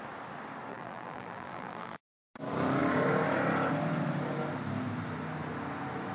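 Steady street traffic. After a brief cut-out about one and a half seconds in, a car engine accelerates past, loudest about a second later and then slowly fading.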